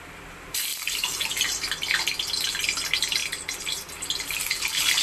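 Hot mustard oil sizzling and crackling as a peeled, slit boiled egg fries in it in a wok, starting suddenly about half a second in.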